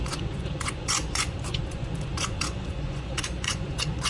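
Metal fork spreading mashed avocado across crisp toast: a string of about a dozen short, irregular scratchy scrapes as the tines drag over the toast.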